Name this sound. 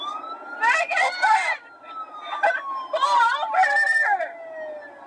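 siren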